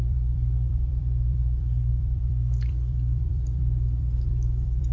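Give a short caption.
A steady low hum, with a few faint light clicks scattered over it.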